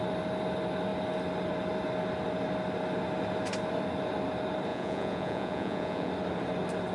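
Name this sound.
airliner cabin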